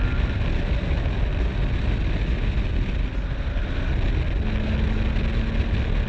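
Engine of a 1947–1955 vintage race car running hard at speed, heard onboard from the open cockpit, with a steady rush of wind and road noise over the microphone. A steady engine note comes through more clearly about four and a half seconds in.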